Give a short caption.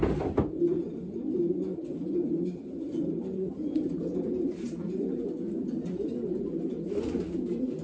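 Racing pigeons cooing, many overlapping coos running on without a break.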